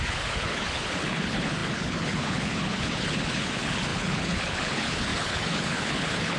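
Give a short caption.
Ocean surf breaking and washing up onto a sandy beach in a steady, unbroken wash, with wind rumbling on the microphone.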